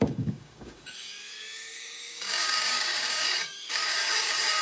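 A single knock, then a handheld rotary tool starts up about a second in, its whine rising as it spins up. It then grinds into a port of a cast-aluminium GT40 lower intake manifold, much louder and noisier, easing off for a moment before grinding again.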